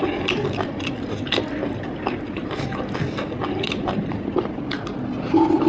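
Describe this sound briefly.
Close-up eating sounds: wet mouth clicks and smacks of chewing, with fingers kneading rice against a plate.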